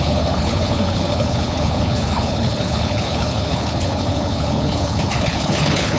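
A boat's engine running steadily at low speed, an even mechanical drone with a low hum.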